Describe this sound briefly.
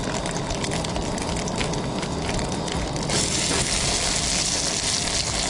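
Cubes of bear fat sizzling and crackling as they render down in a small pot over a propane camp stove burner.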